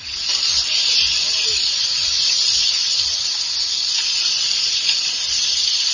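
Chicken pieces sizzling in hot oil on a large flat iron griddle as metal spatulas turn and press them: a loud, steady hiss that rises sharply about half a second in.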